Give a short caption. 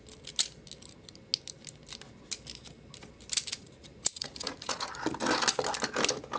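Plastic joints and parts of a Transformers Voyager-class The Fallen action figure clicking and rattling as it is handled and transformed, irregular sharp clicks throughout.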